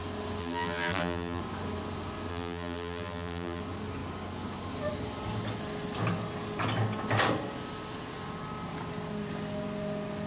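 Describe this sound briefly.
Hitachi Zaxis 200-1 hydraulic excavator's diesel engine and hydraulics running steadily under digging load, a constant drone with a humming whine.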